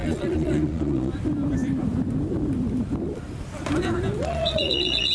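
Voices calling out over open-air game noise, then a referee's whistle blown for about a second near the end, a steady high shrill with a slight trill, signalling the play dead after the tackle.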